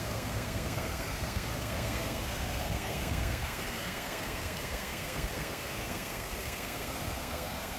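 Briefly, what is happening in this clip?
Steady wind noise buffeting the microphone, an irregular low rumble under a constant rushing hiss.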